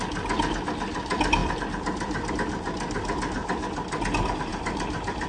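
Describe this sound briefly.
A running engine, heard as a fast, even mechanical ticking.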